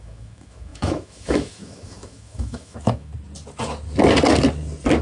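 Plastic storage baskets and their contents being handled: a few soft knocks and rustles, with a louder, longer rustle about four and a half seconds in and a last knock just after.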